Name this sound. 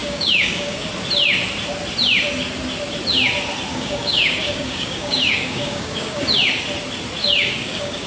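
bird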